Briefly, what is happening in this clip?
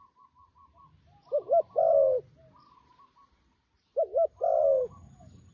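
Spotted dove, a tethered decoy calling to draw wild doves down, cooing over and over: short, low coos in groups of two or three with brief pauses between.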